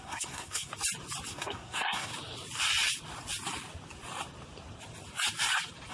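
Fibrous banana pseudostem sheaths being peeled and torn apart by hand: several short rasping tears at irregular intervals.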